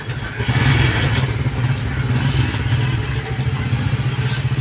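An engine running steadily with a low, fast, even chugging.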